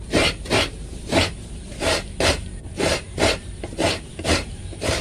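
Coconut half scraped by hand against a coconut grater, grating out the meat: a steady run of rasping strokes, about three a second.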